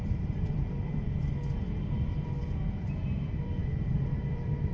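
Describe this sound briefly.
Steady low rumble of a Tohoku Shinkansen train running at high speed, heard inside the passenger cabin.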